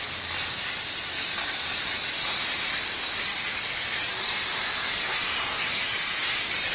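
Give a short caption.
Diesel-fired steam cleaner's nozzle jetting steam with a loud, steady hiss.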